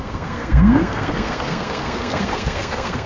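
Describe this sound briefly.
Swamp ambience of soldiers wading: soft water sloshing and trickling, with a faint insect buzz.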